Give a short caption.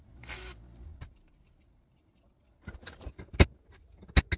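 Cordless drill-driver running in short bursts as screws are taken out of a plastic and metal monitor stand, among clattering and sharp knocks of the parts being handled and prised apart.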